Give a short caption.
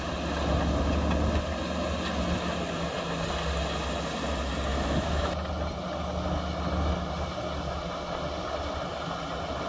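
Diesel engines of heavy earthmoving machines running steadily as a deep, continuous drone.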